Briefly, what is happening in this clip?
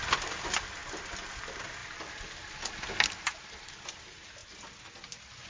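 Hailstorm: hail and rain coming down in a steady hiss, with sharp clicks of single hailstones striking hard surfaces.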